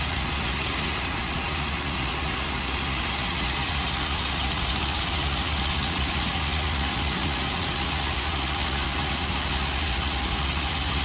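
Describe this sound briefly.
Wheel loader's diesel engine running steadily, heard close up from on top of its engine hood, with a deep, even low-pitched sound.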